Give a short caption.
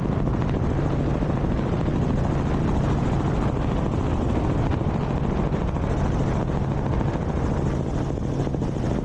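Small helicopter in flight, heard from a camera on a boom outside the cabin.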